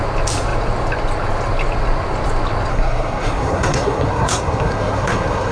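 Evening outdoor ambience: a steady rushing hiss with three sharp drip-like ticks in the second half.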